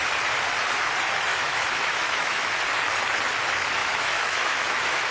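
A steady, even hiss that does not change, rain-like in character.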